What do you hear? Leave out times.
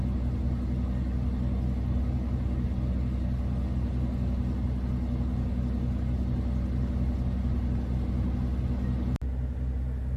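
Ship's engine running steadily: a loud low hum with a fast, even throb.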